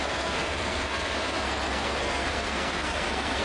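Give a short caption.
Approaching freight train's diesel locomotives.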